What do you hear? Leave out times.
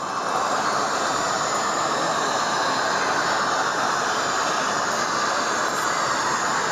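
Steady, noisy running sound from the speaker of a sound-equipped HO-scale Blackstone narrow-gauge steam locomotive.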